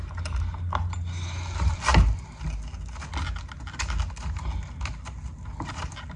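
Chainsaw chain links clicking and rattling in irregular small clicks as the chain is loosened and worked by hand around the guide bar, with a louder knock about two seconds in. The chain is sticking and won't seat in the bar's groove.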